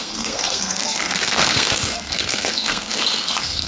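Thin plastic bag crinkling and rustling as it is twisted shut and tied at the neck, with scattered small crackles and a louder stretch about one and a half seconds in.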